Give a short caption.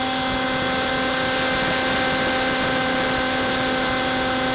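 Electric motor and pusher propeller of a Multiplex EasyStar RC plane running at a steady high throttle during the climb-out after launch. One unchanging pitched whine over a steady hiss.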